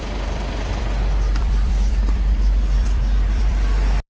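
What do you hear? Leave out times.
Steady low engine and road rumble heard inside a delivery truck's cab in slow traffic.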